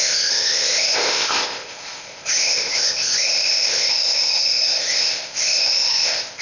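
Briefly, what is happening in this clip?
Small stock brushed electric motor and gearbox of a Tamiya Grasshopper RC buggy, whining at high pitch as it drives. The pitch rises and falls again and again as the throttle is opened and let off, with short breaks between bursts.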